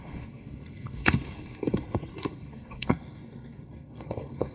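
A husky rummaging in and mouthing a plush puzzle toy: scattered sharp clicks and short rustles, the loudest about a second in, with a few more over the next two seconds and softer ones near the end.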